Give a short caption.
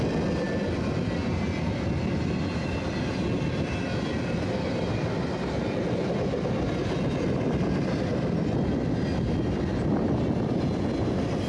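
Double-stack container train of well cars rolling past at close range: a loud, steady rumble of steel wheels on rail, with thin high wheel squeals coming and going.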